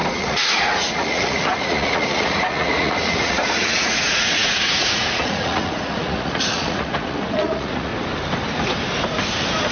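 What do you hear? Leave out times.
W class 4-8-2 steam locomotive W934 passing with a train of wooden passenger carriages. Its exhaust beats and hissing steam come first.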